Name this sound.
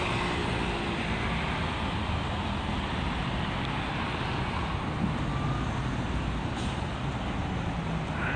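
tram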